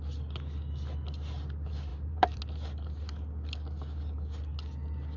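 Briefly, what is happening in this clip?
Raw quail pieces squished and turned by a gloved hand in a wet spice marinade in a bowl: irregular soft squelches and small clicks.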